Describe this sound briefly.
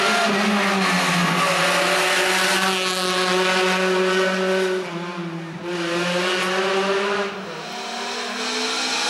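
A first-generation Renault Clio slalom car's engine revving hard. Its pitch climbs and falls again and again as it accelerates between the cones and lifts off for the turns.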